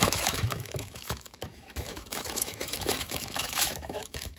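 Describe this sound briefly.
Foil booster packs and a cardboard booster box rustling and crinkling as the packs are lifted out of the box and stacked on the table, with small clicks throughout.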